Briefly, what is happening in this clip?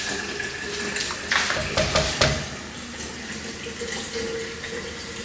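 Water boiling and bubbling steadily in a pot on a gas stove.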